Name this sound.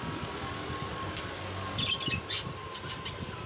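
budgerigar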